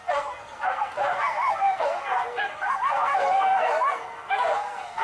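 Several hunting dogs yelping and baying, with many high, bending cries overlapping almost without pause, as they chase a wild boar.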